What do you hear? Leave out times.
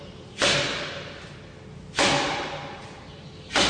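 A forearm striking a 'Kamerton Shilova' makiwara (striking post) in forearm-conditioning drills.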